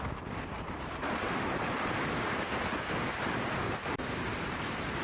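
Wind rushing over the microphone while riding, mixed with road noise; it gets brighter and fuller suddenly about a second in and drops out for an instant about four seconds in.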